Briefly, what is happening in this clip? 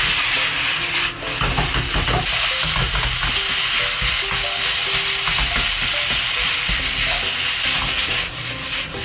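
Cold rice and leftover spicy pork stir-fry sizzling in oil in a nonstick wok, with a wooden spoon scraping and knocking against the pan as it is stirred.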